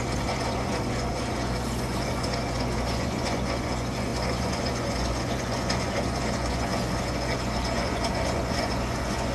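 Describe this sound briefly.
Steady hum of aquarium filters (a Fluval FX5 canister and an Aquaclear 110 hang-on) running, with a soft watery hiss.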